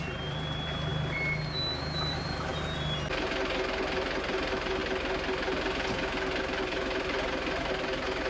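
Engine of a truck carrying a UNIC truck-mounted crane idling, then about three seconds in it abruptly picks up and runs harder and noisier with a steady tone, driving the crane's hydraulics to hoist a large bronze four-blade ship propeller.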